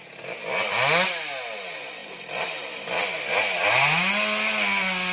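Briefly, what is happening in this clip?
Chainsaw started up, revving up and down a few times.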